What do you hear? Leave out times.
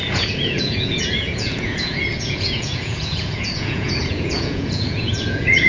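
Woodland songbirds singing.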